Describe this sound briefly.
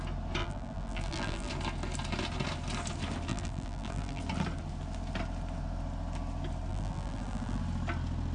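Kubota KX033-4 mini excavator's three-cylinder diesel engine running steadily while its bucket digs and rakes through briars and brush, with scattered cracks and scrapes from the bucket tearing through the brush.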